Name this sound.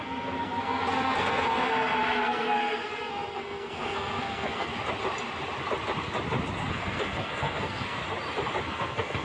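train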